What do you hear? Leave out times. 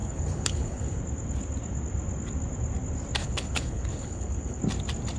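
Crickets trilling steadily in one high-pitched tone, over a low background rumble. Scattered short crinkles and clicks come from the plastic trash bag and the plastic-wrapped tank being handled.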